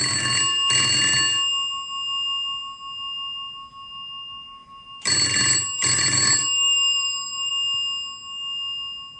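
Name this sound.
telephone bell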